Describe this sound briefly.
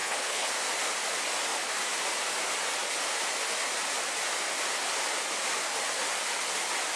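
Waterfall cascading down tiers of rock: a steady, even rush of falling water.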